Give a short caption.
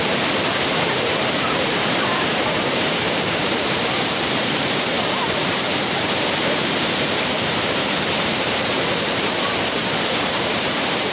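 Waterfall: a steady, even rush of falling water with no let-up.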